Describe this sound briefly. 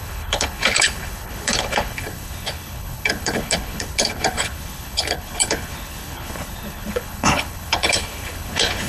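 Hand ratchet clicking in short, scattered runs while tightening rear brake caliper mounting bolts, with a wrench holding the caliper slide pin from turning.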